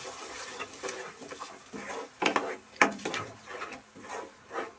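A wooden spatula stirring and scraping thick masala in a kadhai: a series of irregular scrapes and knocks against the pan.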